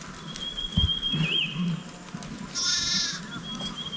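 A single short bleat from the shepherd's flock about three seconds in, quavering. A thin, high, steady whistle-like tone runs faintly before and after it.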